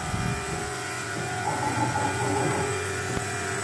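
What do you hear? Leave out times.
6040 CNC router milling a plywood board: the spindle runs with a steady whine.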